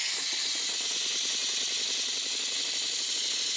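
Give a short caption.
Small vertical single-cylinder steam engine running on its first steam from a small vertical boiler: a rapid, even mechanical clatter over a steady hiss of steam.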